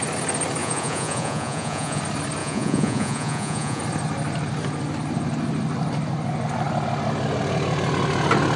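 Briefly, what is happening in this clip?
Cummins 5.9-litre inline-six turbo diesel in a 2004 Dodge Ram 3500 idling steadily.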